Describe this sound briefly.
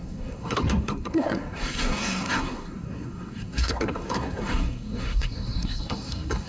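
Irregular knocks, clicks and rattles of fishing rods and a landing net being handled in a boat while a hooked fish is fought to the side.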